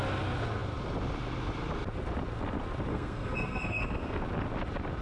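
Wind rushing over the microphone with steady road and engine noise from a moving motorcycle. Three short high beeps sound a little past the middle.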